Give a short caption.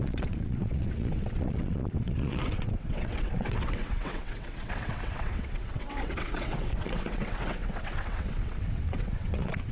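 Wind buffeting the camera's microphone as a mountain bike rolls fast down a dirt singletrack, with frequent short clicks and rattles from the bike over the bumps of the trail.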